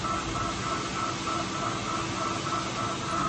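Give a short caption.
Old manual lathe running with a steady hum and whine while turning a super stake driver.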